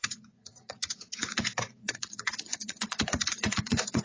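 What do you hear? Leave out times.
Typing on a computer keyboard: two lone key clicks.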